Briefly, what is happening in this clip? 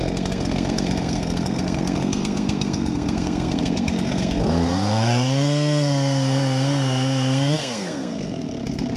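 Husqvarna 576XP two-stroke chainsaw running at high throttle as it cuts into a poplar trunk.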